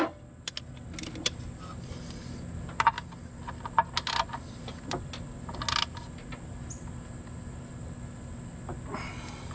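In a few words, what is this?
impact wrench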